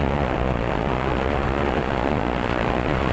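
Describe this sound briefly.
Steady wind buffeting the microphone, with a low rumble, while riding along a paved lane.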